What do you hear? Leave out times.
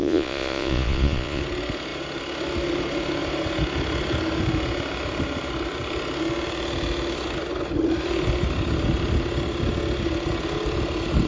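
Benchtop pillar drill running with a steady motor hum while boring into a white board.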